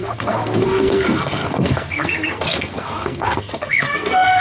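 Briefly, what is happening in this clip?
Chickens clucking in runs of short, even notes, with two bouts of louder, higher calls, while a flock pecks feed from a plastic basin. Sharp clicks of beaks knocking on the basin run through it.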